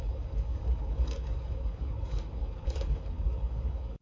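Steady low engine and road rumble heard inside the cab of a moving camper van.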